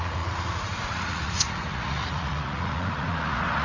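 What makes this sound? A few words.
race car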